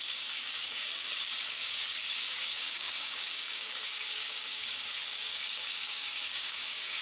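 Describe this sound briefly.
Pabda fish frying in hot mustard oil in a wok: a steady, loud sizzle with a few brief sharper spits, as more fish go into the oil.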